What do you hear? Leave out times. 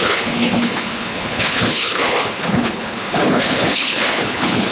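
Vertical form-fill-seal packing machine running, its film-pull belts and sealing jaws cycling as it forms, fills and seals bags of macaroni. A steady mechanical noise with repeated short knocks.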